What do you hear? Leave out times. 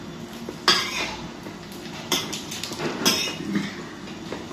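Spoon and fork clinking and scraping against plates during a meal, in irregular short clinks spread through the stretch.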